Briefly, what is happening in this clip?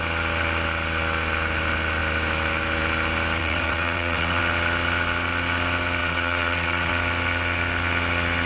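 Paramotor engine and propeller running steadily in flight.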